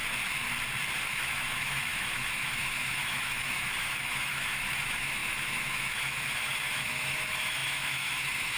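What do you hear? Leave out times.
Porsche 911 Carrera S running at track speed, heard from a camera on its front hood as a steady, loud rush of wind and road noise with the engine note low underneath.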